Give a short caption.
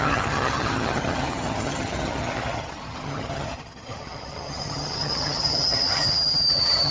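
CSX intermodal freight train's flatcars rolling past, steel wheels squealing against the rails on a curve, the high-pitched squeals coming and going over the rumble of the wheels.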